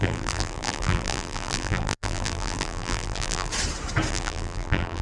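Footsteps on dry dirt and leaf litter: a string of short, uneven steps over a low steady rumble.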